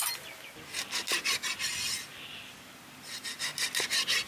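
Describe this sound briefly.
A large knife working Spanish mackerel on a wooden stump chopping block: repeated bursts of rasping scrapes, with a few sharp knocks of the blade striking the wood.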